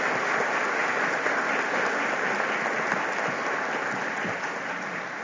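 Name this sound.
applause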